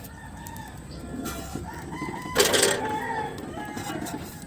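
A rooster crowing, with chickens clucking, and one brief noisy scrape or clatter about two and a half seconds in.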